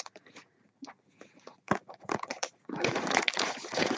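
Plastic mailing bag crinkling and rustling under the hands, with a few scattered clicks at first and steady crinkling from about three seconds in.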